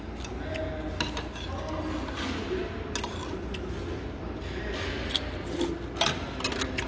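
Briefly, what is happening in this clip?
Metal spoon and chopsticks clicking and scraping against a bowl and tray while eating.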